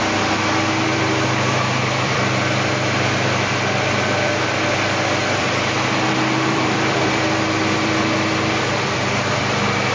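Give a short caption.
Olive oil mill machinery running continuously: decanter centrifuges, separators and pumps together give a steady hum with several steady tones over a dense noise.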